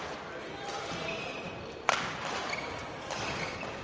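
A badminton racket strikes a shuttlecock once, a sharp crack about two seconds in, with faint squeaks of players' shoes on the court floor and a few lighter ticks near the end, in a large echoing sports hall.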